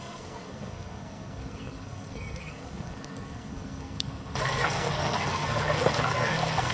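A small stream's water rushing and babbling over rocks, cutting in abruptly about two-thirds through and then loudest. Before it, quiet outdoor air with a couple of short bird chirps and a single sharp crack from the campfire.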